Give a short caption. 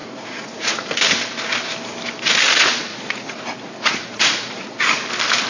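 Parchment paper crinkling and rustling on a metal sheet pan as scone dough is pressed and folded over by hand on it, in several bursts with small clicks between.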